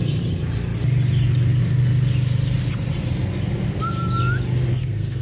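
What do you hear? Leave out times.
Caged birds chirping in short high calls.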